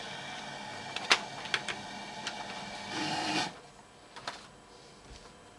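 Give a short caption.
Light clicks and taps of hands handling wires and a small nylon connector clamped in a bench vice.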